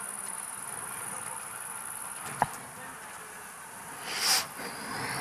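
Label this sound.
ambience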